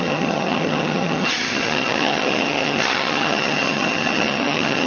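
Automatic steel wire mesh welding machine line running: a steady mechanical hum and hiss with a high steady tone, and a knock about one and a half seconds in and a fainter one near three seconds.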